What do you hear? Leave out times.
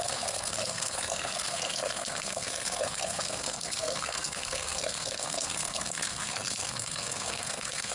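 Water running through a stoneware-jar fountain, trickling and splashing steadily into a small pond with many small droplet splashes.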